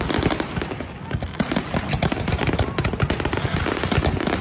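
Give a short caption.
Large aerial fireworks display.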